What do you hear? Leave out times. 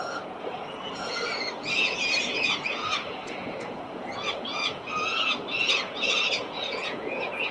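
Peregrine falcons calling at the nest ledge while one is fed.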